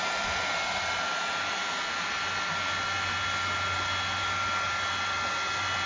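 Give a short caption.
Heat gun blowing steadily, with a constant high whine over the rush of air, softening a plastic milk jug for molding.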